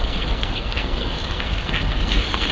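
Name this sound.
duck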